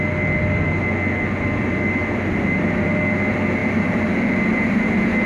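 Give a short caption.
TRA E200-class electric locomotive E212 pulling its train away from the platform.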